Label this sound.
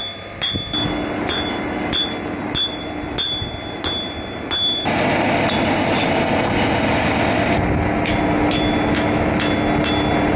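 hammer and anvil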